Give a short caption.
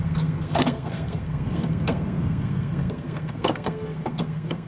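Ink cartridge being handled and pushed into the carriage of an HP DeskJet Ink Advantage 3835 printer: a run of sharp plastic clicks and taps over a steady low hum, with a deep rumble earlier on.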